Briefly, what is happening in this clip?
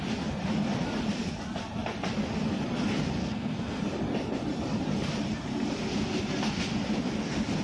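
Moving local passenger train heard from a carriage window: a steady rumble and clatter of the wheels running on the rails.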